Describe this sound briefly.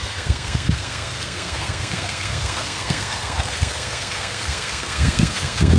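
Outdoor crowd ambience of background voices and splashing water, with a steady low hum.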